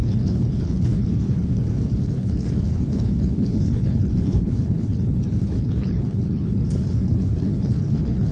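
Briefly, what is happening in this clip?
Airbus A340 airliner climbing after takeoff, heard inside the passenger cabin: a steady, loud low rumble of engine and air noise.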